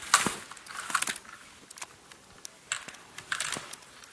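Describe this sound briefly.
Slalom skis carving quick turns on hard-packed snow, with the edges scraping in short repeated bursts and the gate poles clacking as the skier knocks them aside.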